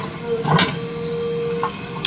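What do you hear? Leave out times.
JCB 3DX backhoe loader working its backhoe arm as it digs and swings a bucket of soil.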